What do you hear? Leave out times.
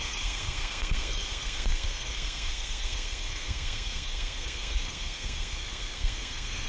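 Steady rushing noise of a cave's ambience.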